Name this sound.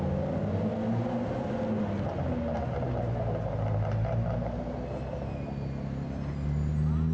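car engine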